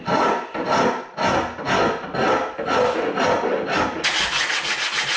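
A wooden saw handle being smoothed by hand with an abrasive tool: steady rubbing strokes, about two a second, turning after about four seconds into faster, shorter strokes.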